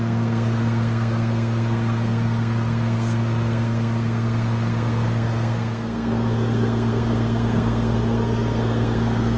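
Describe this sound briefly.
Steady cockpit drone of a Beechcraft King Air 200's twin PT6A turboprops in cruise flight, a constant low hum over engine and air noise.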